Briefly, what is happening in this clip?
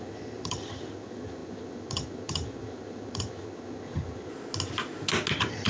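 Typing on a computer keyboard: several quick runs of keystrokes with single taps in between.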